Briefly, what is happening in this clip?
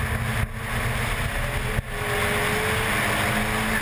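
Nissan 300ZX's V6 engine running hard on track, with tyre and wind noise.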